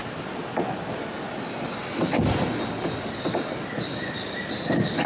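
A few light knocks and taps of hands and cord against a plastic canoe hull while paracord is tied down to the side; the loudest knock comes about two seconds in, another a little after five seconds. A faint steady high tone sounds in the middle.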